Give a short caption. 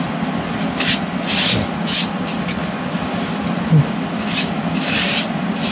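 Hand deburring of the freshly machined edges of a cast iron straight edge: a long, irregular series of short scraping strokes of a hand tool drawn along the metal.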